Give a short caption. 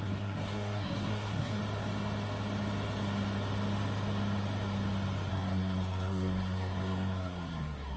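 CAT D6R XL bulldozer's diesel engine running hard as the dozer pushes soil with its blade.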